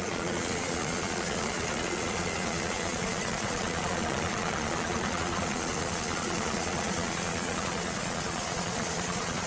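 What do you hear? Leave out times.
Band sawmill running, its engine and blade cutting steadily through a large log, one loud, even noise without a break.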